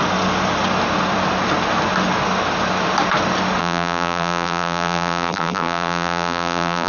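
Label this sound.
machine hum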